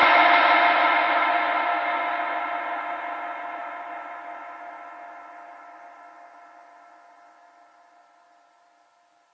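The last sustained note of a hip-hop beat ringing out and fading away, several steady tones dying out within about four seconds.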